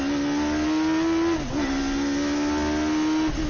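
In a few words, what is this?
race car engine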